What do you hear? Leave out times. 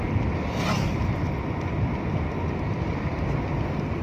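Steady road and engine rumble of a moving vehicle, heard from inside its cabin, with wind noise.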